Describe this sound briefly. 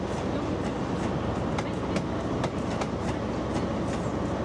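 Great Northern electric multiple unit pulling out along the platform, its wheels clicking irregularly over rail joints and pointwork above a steady rumble.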